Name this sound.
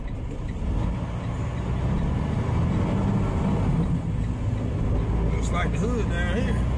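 truck engine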